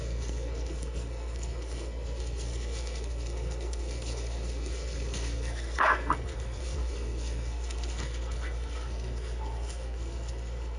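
A French bulldog puppy gives one sharp, high yelp during rough play about five and a half seconds in, followed by a shorter second yelp. Faint rustling of paws on dry leaves is heard around it.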